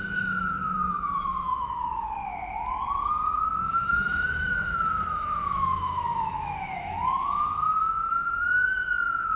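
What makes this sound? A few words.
siren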